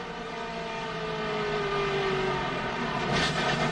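NASCAR Cup car's V8 engine, heard from inside the cockpit, running with a steady note that falls slowly in pitch as the car slows. About three seconds in, a loud harsh crunch of impact as the car piles into the wreck.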